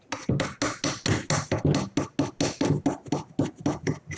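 Rapid, fairly even clicking, about four to five clicks a second, as a long threaded knob screw is wound out by hand from a Celestron CG-4 equatorial mount's metal housing.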